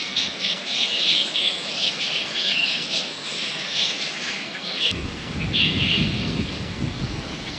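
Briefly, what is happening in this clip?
Birds chirping and calling in short, repeated bursts.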